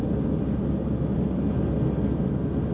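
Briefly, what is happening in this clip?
Steady low roar of an Airbus A319-100's engines and rushing air, heard inside the passenger cabin during the climb after takeoff.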